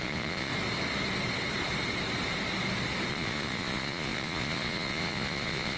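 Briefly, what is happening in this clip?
Steady machinery noise from a chiller plant room: an even, unbroken rush with a constant high whine over it.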